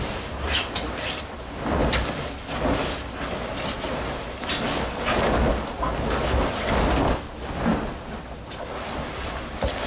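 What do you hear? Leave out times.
Bedding rustling and swishing as a comforter and sheets are pulled, shaken and spread over a bed close to the phone.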